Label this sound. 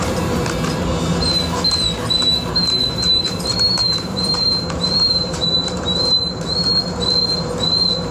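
dog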